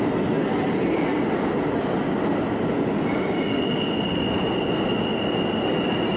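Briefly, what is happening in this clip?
An R160 New York City subway train pulling out of the station into the tunnel, with a steady rumble of steel wheels on rail.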